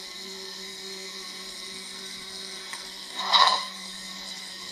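Steam locomotive sound from the ESU LokSound 5L decoder's loudspeaker in a Gauge 1 brass model of a Bavarian D XII, as the model crawls at its lowest speed step. A steady low hum runs throughout, and a single short steam chuff comes about three and a half seconds in.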